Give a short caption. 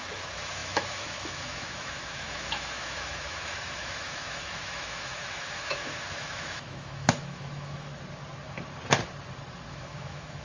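Halved mushrooms sizzling as they sauté in a stainless steel pot, stirred with a wooden spatula that knocks against the pot now and then in sharp clicks.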